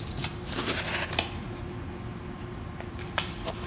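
A deck of playing cards being shuffled by hand: soft rustling and flicking of cards in the first second and a half, then quieter with a few light clicks near the end.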